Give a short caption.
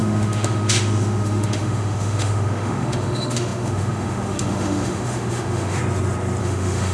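Steady low mechanical hum, with a few faint ticks and rustles as a kitten bats at a feather teaser toy on carpet.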